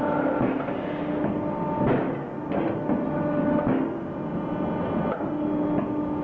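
A motor-driven steel bar shear running with a steady hum, broken by sharp cracks every one to two seconds as its profiled blades cut through a round steel bar.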